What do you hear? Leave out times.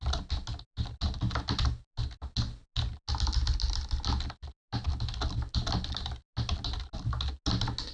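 Rapid typing on a computer keyboard, the keystrokes coming in quick runs separated by brief pauses.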